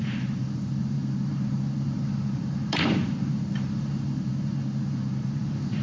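A snooker cue strikes the cue ball with one sharp click about two and a half seconds in, and a faint second click follows about a second later as the ball travels. A steady low hum runs underneath.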